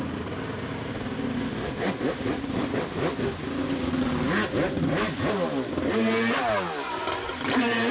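Stand-up jet ski engine revving up and falling back again and again as the rider carves turns, with two strong rises near the end.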